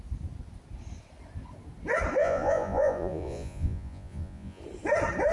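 A dog barking in short, high yips: a quick run of about five barks about two seconds in, then two more near the end.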